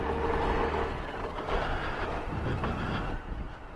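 Honda GoldWing GL1500 motorcycle's flat-six engine running at low speed as the bike rolls up to a fuel pump, a steady low rumble.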